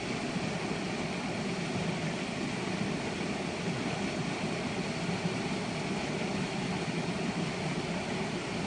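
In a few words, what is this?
river rapids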